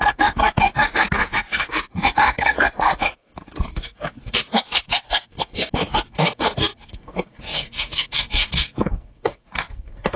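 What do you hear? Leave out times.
Sped-up hand sawing and filing of thin plywood box-joint fingers.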